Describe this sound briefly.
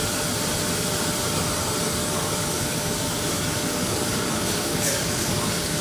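Hurco VM1 CNC vertical machining centre running a program in automatic.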